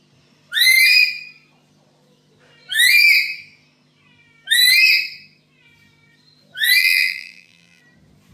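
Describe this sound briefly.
Black-capped lory calling.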